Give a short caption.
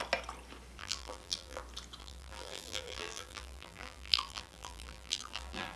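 A person chewing mouthfuls of spicy stir-fried octopus and rice close to the microphone, with wet mouth smacks and short clicks throughout.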